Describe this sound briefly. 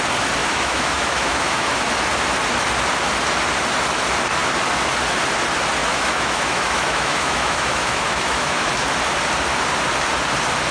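Heavy rain falling steadily on the ground and foliage, an even hiss with no let-up.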